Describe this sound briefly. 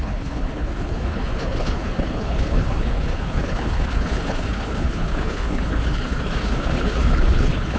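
Road traffic passing alongside the sidewalk.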